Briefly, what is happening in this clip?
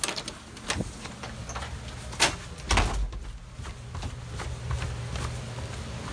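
A door being handled and footsteps.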